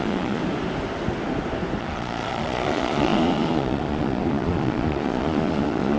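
Surf washing onto a sandy beach, a steady rush of breaking waves with wind buffeting the microphone.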